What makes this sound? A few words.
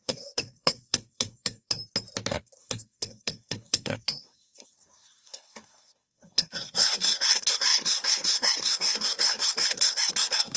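hammer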